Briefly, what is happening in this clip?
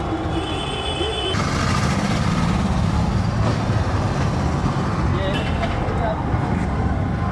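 People talking in the background.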